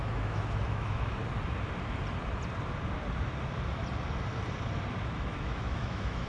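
Steady rumble of road traffic, with a few faint, short high chirps in the first half.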